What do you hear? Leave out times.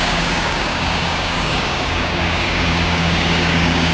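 Steady street traffic noise.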